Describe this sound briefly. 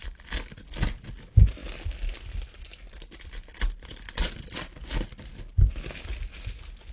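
Foil trading-card pack wrappers crinkling and tearing as packs of Panini Prizm basketball cards are ripped open and peeled back by hand: a dense, irregular crackle with a few dull thumps.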